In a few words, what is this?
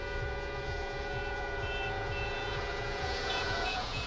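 car horn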